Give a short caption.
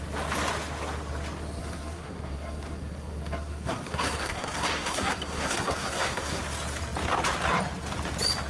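Link-Belt 160X tracked excavator's diesel engine running steadily as its bucket tears into a wood-framed house. Repeated cracks and crashes of breaking wood and falling debris sound over the engine.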